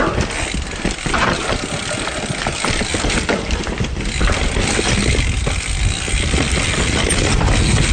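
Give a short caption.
Mountain bike riding fast down a rocky, rooty dirt trail: tyres rumbling over the ground, the bike rattling and clicking over bumps, with the rear hub's freewheel ratchet buzzing while coasting.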